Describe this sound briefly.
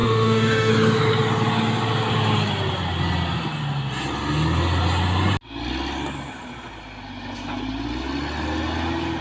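Caterpillar crawler bulldozer's diesel engine running under load while pushing earth.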